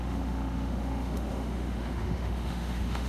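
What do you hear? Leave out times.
Hidromek HMK 140 crawler excavator's diesel engine running steadily under hydraulic load as it digs and lifts a bucket of soil, its note shifting slightly with the work. A few short knocks.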